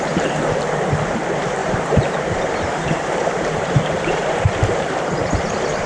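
River current flowing steadily in a shallow run, with a few soft low thumps.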